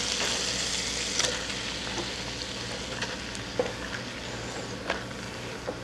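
Sausage and chopped vegetables sizzling in a hot nonstick skillet as the vegetables are pushed in from a cutting board, the sizzle slowly dying down. A few light knocks as pieces drop into the pan.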